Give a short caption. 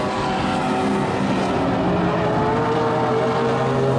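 Several vintage modified race cars running hard around a paved oval, their engines rising and falling in pitch over and over as the cars come off and back onto the throttle through the turns.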